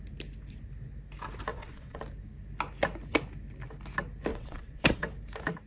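Light plastic clicks and taps as the water tank of a Philips handheld garment steamer is handled and fitted to its body: a quick, uneven run of them, with one louder click a little past the middle.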